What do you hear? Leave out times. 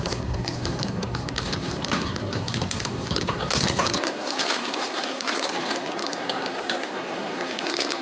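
Paper bag crinkling and rustling as baked goods are shaken out of it into a plastic tub.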